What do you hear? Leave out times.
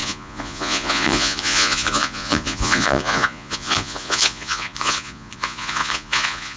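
A cardboard box being opened and its contents handled: cardboard, paper and bubble wrap rustling and crinkling, with irregular knocks.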